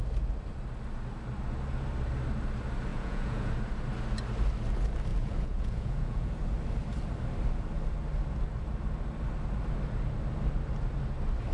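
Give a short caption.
Steady low rumble of a car's engine and tyres heard from inside the cabin while driving slowly on a worn paved road. The engine note shifts up and down a little at times.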